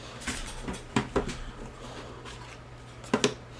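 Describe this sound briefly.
Cardboard trading-card box being handled and opened.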